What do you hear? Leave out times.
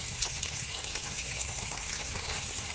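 Water pouring and trickling steadily, as a bath for a caged blue-crowned hanging parrot.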